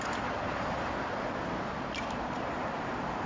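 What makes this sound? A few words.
jet airliner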